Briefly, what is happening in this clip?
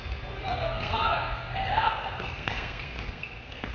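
Basketball bouncing on a hardwood gym floor during play, mixed with players' scattered shouts and calls, over a steady low hum.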